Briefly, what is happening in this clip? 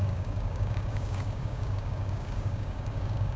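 Off-road pickup truck engines running steadily with a low rumble and no clear revving.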